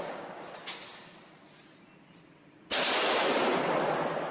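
Gunfire from an FN SCAR 16 5.56 mm rifle set to full auto. A loud volley starts sharply about three seconds in and echoes as it fades in the indoor range. The fading echo of the previous volley fills the first second, with one short sharp crack about a second in.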